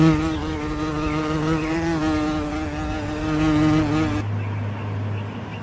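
A flying insect buzzing, a steady drone that wavers slightly in pitch, cutting off about four seconds in; a faint low hum follows.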